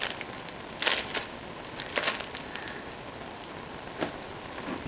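Crinkling and rustling of a fabric crinkle toy as a puppy chews and paws it, in a few short bursts about a second apart.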